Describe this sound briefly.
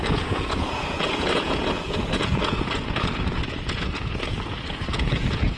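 Mountain bike descending a rough downhill trail at speed: a steady rush of tyres on dirt with constant rattling and knocking from the bike over bumps, and wind rumbling on the microphone.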